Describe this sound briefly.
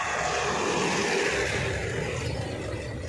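Two diesel farm tractors hauling loaded trailers drive past one after the other.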